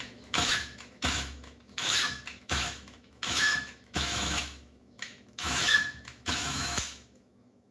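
Cordless drill spinning an American-thread bolt into a metric threaded hole in an engine valve cover, in about a dozen short bursts, stopping about seven seconds in. The mismatched bolt is being forced in to strip the thread on purpose.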